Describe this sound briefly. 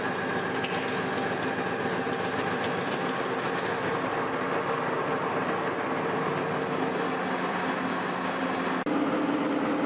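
Heavy CNC milling cutter cutting steel: a steady machining noise with a held whine and scattered small clicks of chips.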